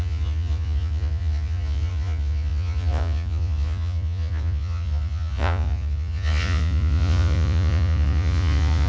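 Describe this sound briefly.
Jeep CJ-7 engine running through a true dual exhaust off long-tube headers, before its new mufflers are fitted. It idles and is revved up and down a few times.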